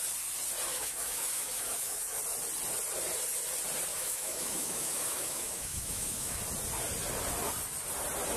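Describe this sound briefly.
High-pressure washer jet spraying water onto truck tyres and a trailer's side panel: a steady hiss.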